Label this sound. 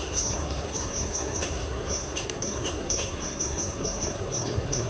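animal chirping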